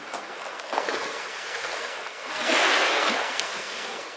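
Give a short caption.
Small sea waves washing onto the shore.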